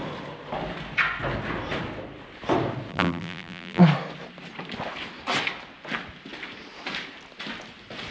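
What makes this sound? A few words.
footsteps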